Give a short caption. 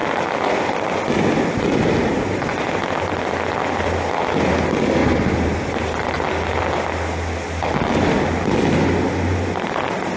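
Aerial fireworks display.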